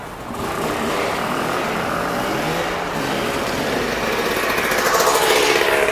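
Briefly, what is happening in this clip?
Street traffic: cars driving past.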